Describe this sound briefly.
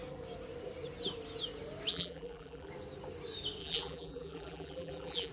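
Rural outdoor ambience of many small birds chirping and twittering in scattered short calls.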